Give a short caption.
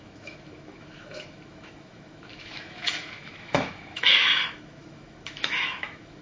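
Drinking an iced drink from a glass mason jar.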